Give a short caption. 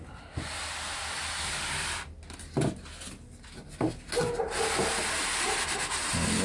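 White styrofoam packing case sliding out of its cardboard box: two long rubbing scrapes of foam against cardboard, with a few light knocks as the box is handled.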